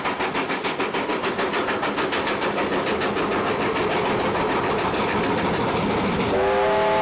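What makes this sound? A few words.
steam locomotive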